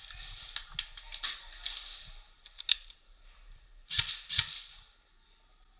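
Airsoft guns firing irregular single shots: scattered sharp cracks over the first second and a half, one near three seconds, and two louder ones a little after four seconds.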